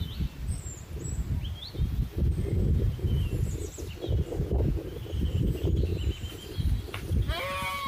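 A goat bleating once, a wavering call under a second long near the end, over scattered bird chirps and a low rumble of wind on the microphone.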